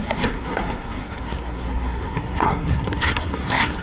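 Small items being handled in a desk drawer: a scattering of light clicks and taps as tape rolls and sticky-note pads are picked up and knock against the drawer and its plastic trays.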